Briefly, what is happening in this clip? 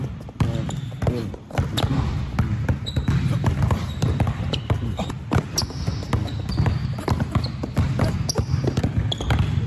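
Basketball dribbled hard and fast on a plastic tile court floor, a quick, steady run of bounces, with people's voices in the background.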